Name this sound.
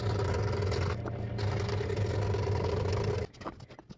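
scroll saw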